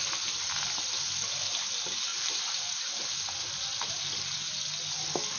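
Flour-dusted eel pieces sizzling steadily in hot oil in a wok, stirred with a wooden spatula, with a few small clicks.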